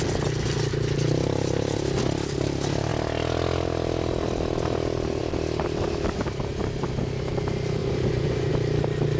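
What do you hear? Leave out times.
Roketa 250cc buggy's CN250 single-cylinder four-stroke engine running under way, its note falling and rising several times with the throttle. Heavy wind noise and rattles from the bumpy ride are mixed in.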